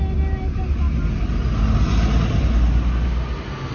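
Low, steady engine and road rumble of a moving vehicle, heard from on board, easing off near the end.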